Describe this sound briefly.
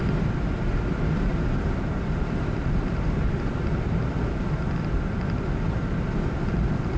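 Steady low rumble of a car driving along the road, its tyre and engine noise unbroken throughout, with a faint steady hum above it.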